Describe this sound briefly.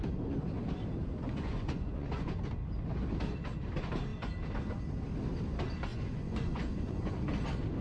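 Passenger train running, its wheels clattering over rail joints and points in a busy run of clicks.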